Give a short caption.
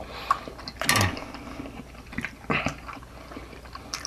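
Close-miked chewing of a mouthful of Spam: wet smacking mouth sounds and small clicks.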